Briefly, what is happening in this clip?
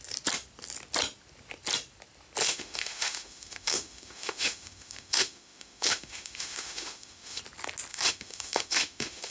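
Hands squishing and folding glossy slime, giving irregular sharp clicks and wet pops as air pockets in the slime are squeezed out.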